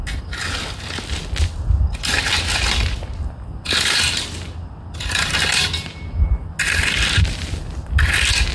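Hand tool scraping and crunching through driveway gravel in repeated strokes, roughly one a second.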